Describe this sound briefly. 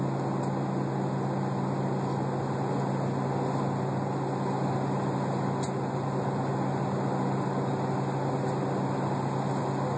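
Steady cabin drone inside a Boeing 757 on the ground, heard from a window seat beside the engine: an even rush of air with a low hum underneath.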